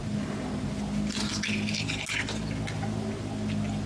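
An egg being cracked and its shell broken open over the mixer bowl: a short run of faint crackles with one sharp tap, between about one and a half and two and a half seconds in, over a low steady hum.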